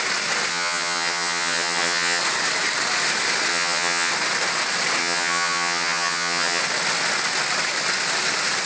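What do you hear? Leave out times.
Long strings of firecrackers going off in an unbroken, dense crackle.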